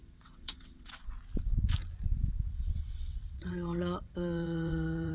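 A woman's voice holding a long, level hesitation sound ('euh') in two stretches in the second half, over a low rumble, with a sharp click about half a second in.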